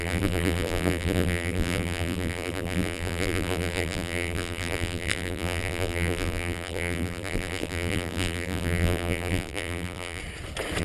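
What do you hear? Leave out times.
Mountain bike ridden fast over a dirt forest trail: the tyres rumbling on the ground and the bike rattling and knocking over bumps and roots.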